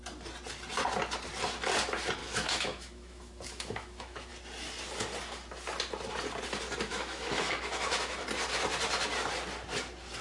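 Measuring cups and dry ingredients being handled at a kitchen counter: a few sharp knocks of a cup against the bowl and canisters, then scraping and rustling as flour, cocoa powder and salt are scooped from a paper bag and tins and poured into a mixing bowl.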